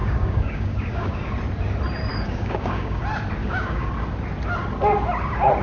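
Short animal calls, several in a row, the loudest about five seconds in, over a low steady rumble.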